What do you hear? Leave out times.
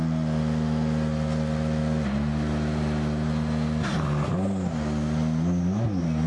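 Ferrari hypercar engine running at a steady high idle, dipping briefly in pitch a few times.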